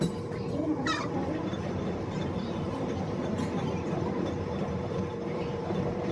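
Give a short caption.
Metal lathe running with a gear spinning in its chuck.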